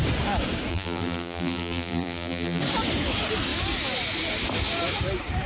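Wind buffeting the microphone, a steady low rumble, with faint voices of people on the slope.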